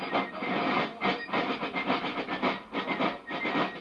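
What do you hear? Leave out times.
Drums of a fife and drum corps beating fast and steadily, with short high fife notes sounding over them; it starts abruptly.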